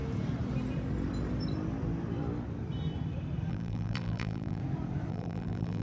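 Busy street traffic with a steady engine rumble and background voices, and a couple of sharp clicks about three and a half seconds in.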